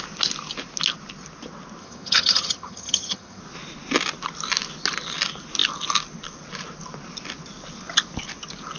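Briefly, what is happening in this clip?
A person biting and chewing roasted small birds, with many sharp, irregular crunches as the crisp meat and small bones are bitten through.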